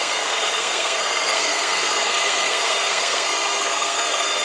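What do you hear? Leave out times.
Electric hand mixer running steadily, its beaters whisking egg yolks in a ceramic bowl.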